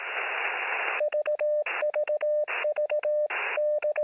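Radio static hiss for about a second, then a steady beeping tone keyed on and off in short and long pieces, broken by bursts of static: Morse code heard through a radio receiver.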